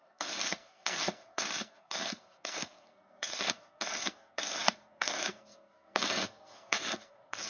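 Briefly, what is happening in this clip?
Stick (MMA) welding arc crackling on thick steel flat bar.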